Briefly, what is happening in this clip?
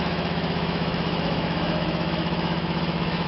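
Automatic plastic-cup filling and sealing machine running: a loud, steady mechanical hum with a fast, even flutter.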